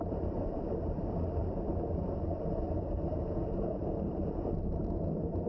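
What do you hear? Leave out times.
Steady rush and rumble of wind buffeting the microphone of a camera riding on a moving bicycle, mixed with tyre noise, with three brief sharp clicks spread through it.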